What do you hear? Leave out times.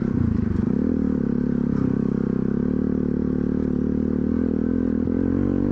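Single-cylinder motorcycle engine running under the rider on a dirt track.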